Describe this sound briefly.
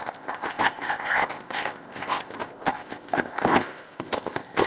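Cellophane shrink wrap crinkling as hands tear it off a box of trading cards: irregular rustles and crackles.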